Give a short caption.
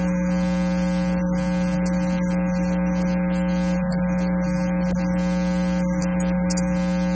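Steady electrical hum: one constant low tone with a ladder of fainter higher tones above it, unchanging throughout.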